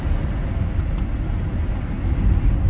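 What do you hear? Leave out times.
Car driving at highway speed: a steady low road and engine rumble.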